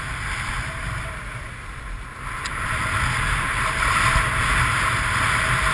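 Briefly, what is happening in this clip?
Snowboard sliding and carving over snow: a steady scraping hiss with a low rumble underneath.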